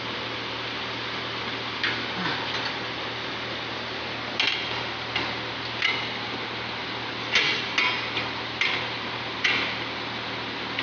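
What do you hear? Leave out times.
Irregular metal clanks and sharp knocks from tools against a spoked motorcycle wheel rim while a tire bead is worked on a tire-changing machine, over a steady low hum.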